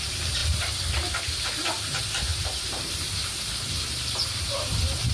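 Whole fish deep-frying in hot oil in a wok, a steady sizzle, with a few light scrapes as a metal spatula turns them. A low rumble runs underneath.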